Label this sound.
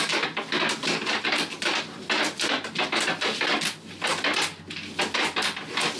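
mahjong tiles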